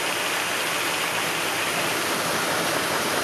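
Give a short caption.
Steady, even noise of print-finishing machinery running, the hum and rush of paper-handling machines on a production line.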